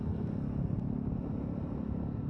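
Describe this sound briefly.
Kymco SZ150 scooter's engine running under way in traffic, its note rising and falling with the throttle.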